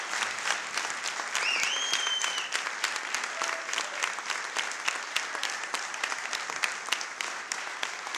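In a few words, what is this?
audience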